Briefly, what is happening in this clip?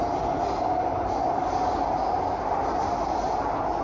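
Singapore MRT train heard from inside the car while running.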